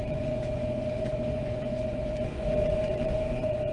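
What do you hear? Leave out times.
Steady machine hum with one constant tone, with a few light clinks of laboratory glassware.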